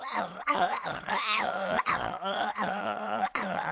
Sound effects > Animals
rabies dog
angry, rabies, dog, animal